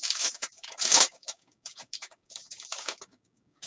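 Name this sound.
card pack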